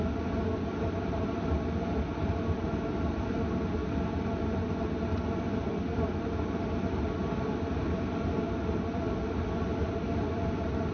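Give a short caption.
Gas furnace burners firing, a steady loud roar of the gas flames with the steady hum of the draft inducer blower running over it.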